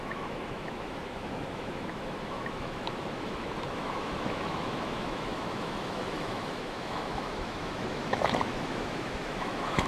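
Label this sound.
ocean waves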